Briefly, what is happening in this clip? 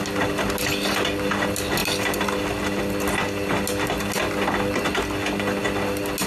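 Hoover front-loading washing machine tumbling its drum in the first rinse of a cottons programme: a steady motor hum with irregular clicks and knocks from the wet load turning.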